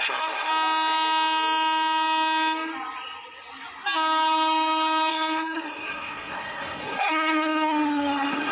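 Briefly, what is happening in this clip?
WAP-7 electric locomotive's multi-tone horn sounding in long blasts as an express approaches at speed.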